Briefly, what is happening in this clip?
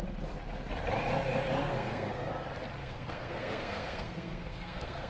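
Kawasaki sport bike's engine running at low revs as it creeps and filters through slow traffic, with road and traffic noise around it.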